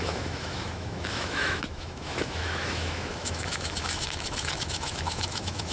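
A sharp click about one and a half seconds in, then a hand-held spice shaker shaken hard over a raw steak: a fast, dense rattle of seasoning granules shaking out onto the meat and paper, stopping near the end.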